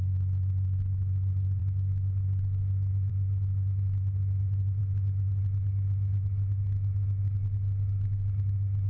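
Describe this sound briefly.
Steady, muffled low rumble of a motor scooter cruising along a road, heard through a GoPro's housing: engine and wind noise blended, with no change in pace.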